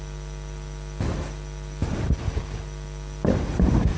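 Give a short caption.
Steady low electrical hum on the hall's sound system.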